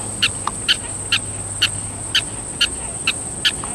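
A black-tailed prairie dog squeaking in a steady series of short, sharp calls, about two a second, evenly spaced: the repeated alarm call prairie dogs give when they sense a threat.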